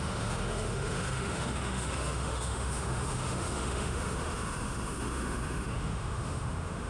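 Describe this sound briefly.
Road traffic rumbling steadily.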